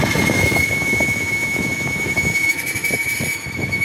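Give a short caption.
Metal being machined: a steady high-pitched squeal over an irregular clatter.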